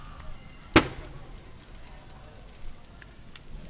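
A vehicle burning fully engulfed in flames, with a steady low rumble and crackle. One sharp bang about a second in is the loudest sound.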